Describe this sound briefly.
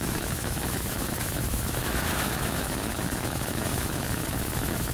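Steady rain falling on tent fabric, with wind.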